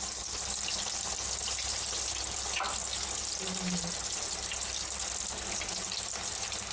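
Spring rolls deep-frying in hot oil, at about 170 °C, in an electric deep fryer: a steady bubbling sizzle, with a few light ticks of metal tongs against the wire basket.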